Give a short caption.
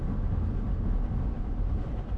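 Steady road and tyre rumble of a car driving on a paved highway, heard from inside the cabin.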